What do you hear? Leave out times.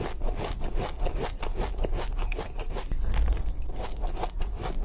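Crunching and chewing of mouthfuls of sesame seeds mixed with yogurt, a dense crackle of small bites, with a spoon scraping and clinking against a glass bowl.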